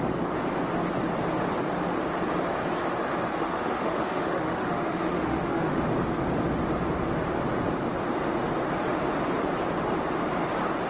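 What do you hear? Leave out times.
Steady rushing noise on the open top deck of a car ferry under way: wind buffeting the microphone, mixed with the rush of water along the hull and a low, even hum from the ship.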